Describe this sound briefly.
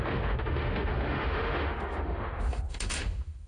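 A door rattling and knocking in rapid, irregular clatters over a steady deep rumble.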